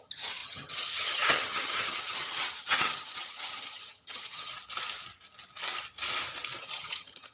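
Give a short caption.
Thin plastic bags crinkling and rustling on and off as they are handled by hand and packed with bait dough.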